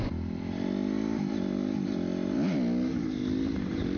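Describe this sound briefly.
Honda CRF250R's single-cylinder four-stroke engine being ridden hard, its revs rising and falling again and again through the gears.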